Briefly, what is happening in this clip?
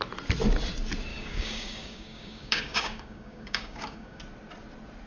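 Handling noise: rustling and a few scattered sharp clicks as a USB flash drive is plugged into a port on top of a desktop PC case.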